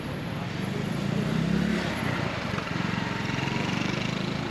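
A motor vehicle's engine running close by on a city street, growing louder to a peak about two seconds in and staying strong afterward.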